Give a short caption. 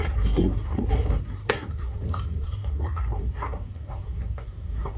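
A dog crunching and chewing on a rawhide bone, with irregular sharp cracks and crunches throughout.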